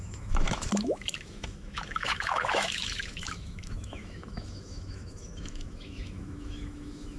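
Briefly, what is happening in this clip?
Creek water lapping, with handling noise from a fishing rod and reel.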